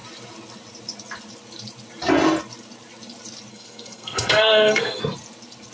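Water running from a kitchen tap into the sink, steady and fairly faint. Two short, louder sounds break in about two seconds in and again around four and a half seconds in; the second starts sharply and has a held, ringing pitch.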